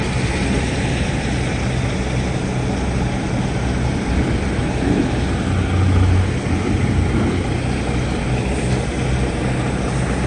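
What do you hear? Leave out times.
Semi-truck's diesel engine running steadily at low revs as the tractor-trailer is slowly manoeuvred into a loading-ramp bay.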